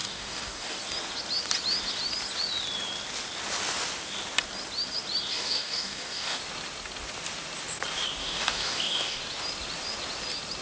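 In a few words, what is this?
songbird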